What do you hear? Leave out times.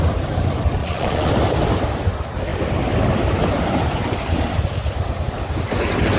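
Small ocean waves breaking and washing up a sandy shore.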